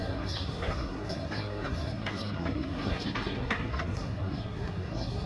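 Steel inverted roller coaster train running along its track: a steady low rumble, with short high chirps scattered over it.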